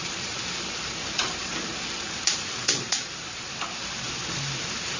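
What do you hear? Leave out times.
Scrambled eggs with tomato frying in a skillet: a steady sizzle.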